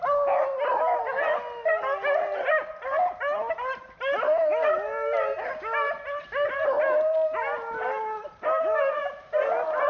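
A pack of beagles baying on a rabbit's scent trail after the jump, several dogs' voices overlapping almost without a break, some cries drawn out and bending in pitch.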